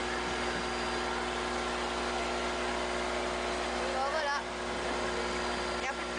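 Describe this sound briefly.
Tour boat's motor running at a steady, unchanging drone. A young child's voice breaks in a few times over it.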